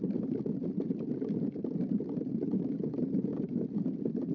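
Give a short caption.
Many prepared dc-motors swinging felt balls on wires against the insides of cardboard boxes: a dense, irregular rain of soft taps and clicks.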